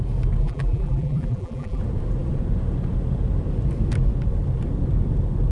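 Steady low rumble of engine and road noise heard inside a car's cabin as it drives slowly in traffic, with a couple of faint clicks.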